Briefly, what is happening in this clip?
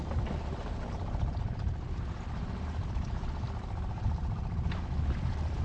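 Fishing kayak under way on open sea: a steady rumble of wind on the microphone and water washing past the hull, with a faint steady hum underneath.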